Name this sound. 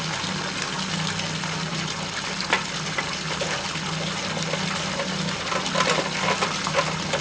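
bath tap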